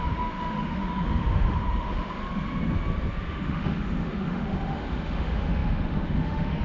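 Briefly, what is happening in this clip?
Newag Impuls electric multiple unit (36WEa) pulling away and accelerating: its traction motors give a whine that climbs in pitch in steps over a running rumble.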